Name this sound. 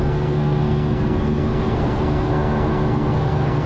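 outboard motor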